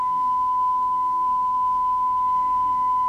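Steady, unwavering test tone with faint overtones from the Uniden Uniace 100 CB radio's receiver: the signal generator's tone-modulated test signal recovered by the FM detector while detector coil L19 is trimmed for maximum recovered audio. It holds constant because the detector is already correctly aligned.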